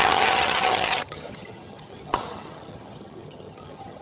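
Cheering and clapping in an indoor badminton hall, stopping abruptly about a second in. Then one sharp racket strike on a shuttlecock, as a rally starts, a little past halfway.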